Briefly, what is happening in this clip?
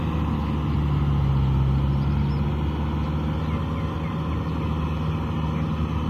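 Farm tractor engine running steadily as the tractor tills a flooded rice paddy with a rotavator.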